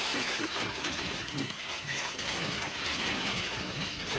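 Loud wind buffeting the microphone, with dry prairie grass rustling as someone walks through it, and faint voices under the noise.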